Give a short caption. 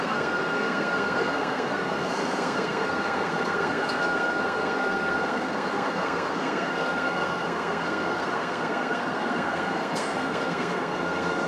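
Diesel locomotives, among them an EMD GP38-2, rolling slowly past with a steady engine rumble and a continuous high-pitched whine.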